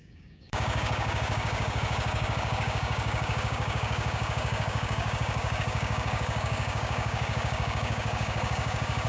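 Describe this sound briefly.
Small engine driving a homemade longtail-style propeller shaft, running loud with a rapid, even putter.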